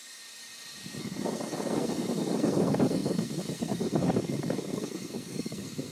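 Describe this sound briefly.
Small electric RC helicopter flying: a steady high motor whine over the fluttering rush of its rotors.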